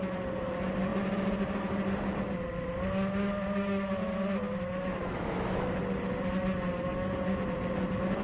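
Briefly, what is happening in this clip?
FPV race quadcopter's Racerstar 2205 2300kv brushless motors spinning DAL 5045 three-blade props, heard from the camera on the frame: a buzzing whine that rises and falls with the throttle.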